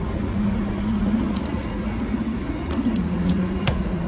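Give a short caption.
Steady low, wavering hum of workshop background noise.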